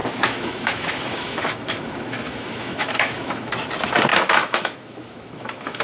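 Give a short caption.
Heavy vinyl contact paper crackling and crinkling as it is released from its backing and pressed onto a dishwasher door. Irregular sharp snaps are broken by a few longer rasping stretches of peeling.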